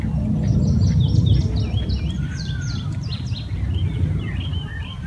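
Songbirds chirping in quick series of short high notes, thickest in the first half, over a steady low rumble.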